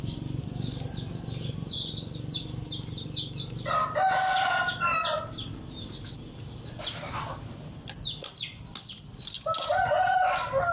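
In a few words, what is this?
chicken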